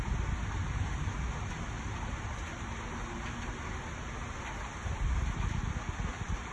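Heavy rain pouring down: a steady hiss of falling rain, with an uneven low rumble that swells just after the start and again about four and a half seconds in.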